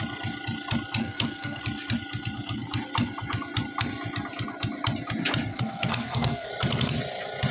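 Small boat engine running with a fast, even thudding of about six beats a second under a steady hum; the hum drops away about six and a half seconds in. Light clicks and taps sound over it.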